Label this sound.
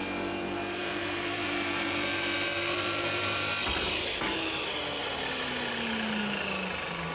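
cut-off saw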